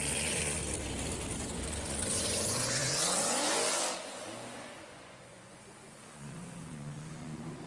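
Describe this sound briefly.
Chevrolet Corvette C7's V8 rumbling loudly at low revs as it pulls away.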